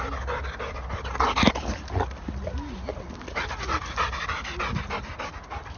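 A Labrador retriever panting after about twelve minutes of nonstop running, with a sharp knock about a second in.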